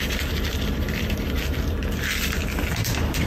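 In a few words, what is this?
seaweed flakes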